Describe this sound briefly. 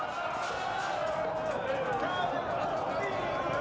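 A crowd of many voices shouting over one another in a melee, with scattered clattering knocks of a scuffle.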